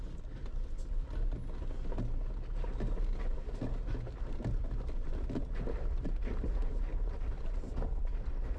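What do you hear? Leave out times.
An off-road vehicle crawling at walking pace over a bumpy, rocky dirt trail, heard from inside the cabin. A steady low engine and tyre rumble runs under frequent knocks and rattles as it goes over bumps.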